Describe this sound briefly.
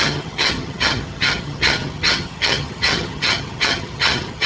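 A man doing breath of fire.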